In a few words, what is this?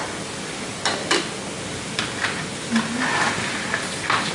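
cake pan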